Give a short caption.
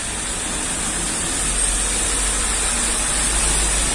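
Cars driving by on wet asphalt, their tyres hissing on the rain-soaked road, over a steady hiss. The tyre noise swells and fades a few times as cars pass.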